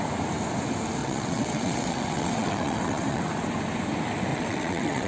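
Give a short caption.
Road traffic on a busy multi-lane street.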